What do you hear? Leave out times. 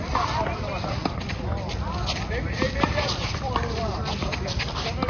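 Tennis ball struck by rackets and bouncing on a hard court during a rally, a handful of sharp pops.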